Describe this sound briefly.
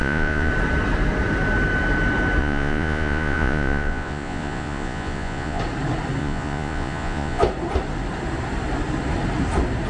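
Kintetsu electric train.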